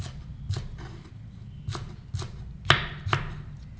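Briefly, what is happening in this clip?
Chef's knife chopping vegetables on a cutting board.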